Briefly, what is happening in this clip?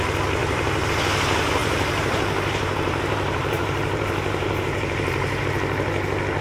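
Cargo landing craft's engines running steadily while beached with its ramp down, a constant low hum.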